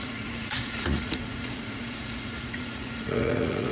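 Two light, sharp clicks about a second in, from a screwdriver and small screws being worked into a laptop's screen frame, over a faint steady hum.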